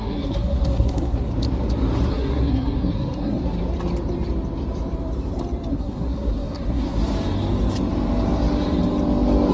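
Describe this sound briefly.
Road traffic.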